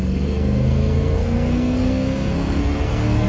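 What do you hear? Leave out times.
1966 Chevrolet Impala's 396 big-block V8 accelerating through its Turbo 400 automatic.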